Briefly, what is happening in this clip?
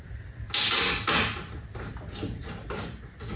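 Metal knocks and clicks from a rear brake caliper and bracket being fitted by hand over the rotor.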